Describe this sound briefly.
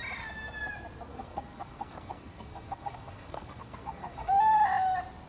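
Chickens clucking in runs of short notes, with a few calls among them.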